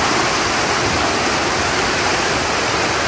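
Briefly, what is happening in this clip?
Shallow, fast river running over rocks: a steady, even rush of flowing water.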